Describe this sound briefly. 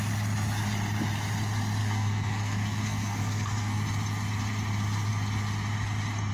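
New Holland T7.200 tractor engine running steadily at working revs, pulling a McHale Fusion 2 baler-wrapper as it bales silage, with the odd knock from the machinery.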